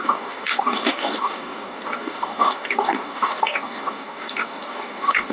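Someone chewing a piece of smoked, air-dried beef with a spice crust: scattered small crunching and clicking sounds.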